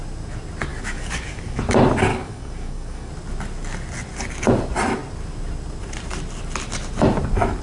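Chef's knife slicing down through green bell pepper walls and knocking on the cutting board: three clear knocks about two and a half seconds apart, the first the loudest, with fainter cuts between.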